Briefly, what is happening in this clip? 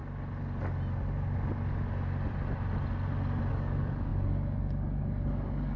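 An inflatable dinghy's outboard motor running under way.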